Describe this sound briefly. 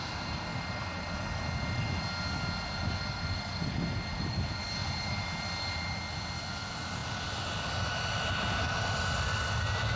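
AV-8B Harrier II jump jet's Pegasus turbofan running with a steady high whine.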